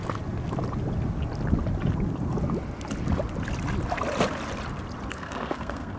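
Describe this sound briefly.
Lake water sloshing and splashing around an angler's legs and hands as a mirror carp is lowered back in and released.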